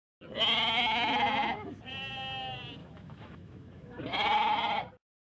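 Goat bleating three times: two loud calls of about a second each, with a quieter call between them.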